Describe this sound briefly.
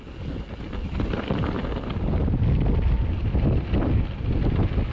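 Wind buffeting the camera microphone on a mountain bike ride.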